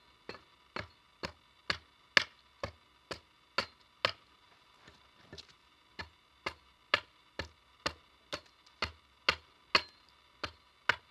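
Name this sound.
axe chopping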